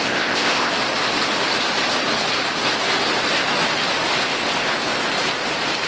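Heavy rain falling, a dense, steady hiss of drops with no rhythm or pitch in it.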